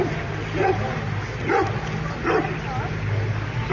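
A dog barking at the passing boat, four short barks a little under a second apart, over the steady low hum of the pontoon boat's motor.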